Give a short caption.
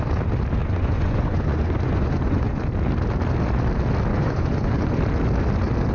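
A bass boat running at speed: heavy wind buffeting the microphone over the steady drone of the motor and the rush of water off the hull.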